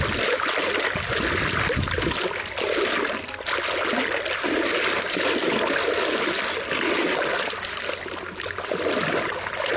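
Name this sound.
water splashing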